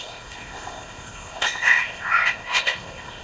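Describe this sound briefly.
Metal kitchenware clattering.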